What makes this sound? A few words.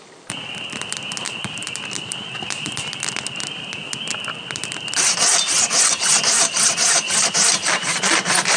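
hand saw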